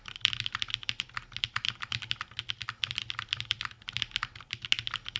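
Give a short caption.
Typing on a gasket-mounted Hyphen mechanical keyboard with lubed Kailh Brown-stem switches in MX Black housings, an aluminium half plate and GMK doubleshot ABS keycaps. A few single key presses first.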